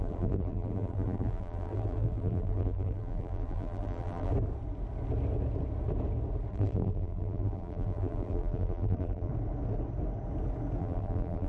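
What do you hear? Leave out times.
Steady wind rush on the microphone of a camera mounted on a road bike riding at about 24 to 29 mph, mixed with tyre and road noise.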